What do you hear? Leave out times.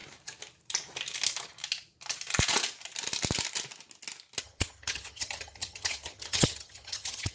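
Plastic shrink wrap being torn and peeled off a sealed cardboard box of trading cards, crinkling in irregular bursts with a few sharp clicks.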